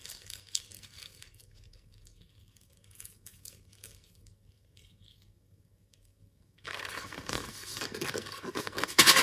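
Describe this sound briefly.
Scissors cutting through latex balloons, with the rubber crinkling and tearing as it is handled.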